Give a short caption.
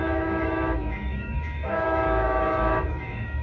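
Approaching Coaster commuter train sounding its horn for the grade crossings: about nine chords, long and short.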